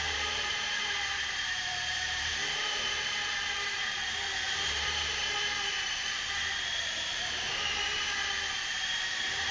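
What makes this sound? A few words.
electric motor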